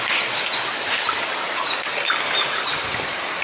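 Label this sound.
wood fire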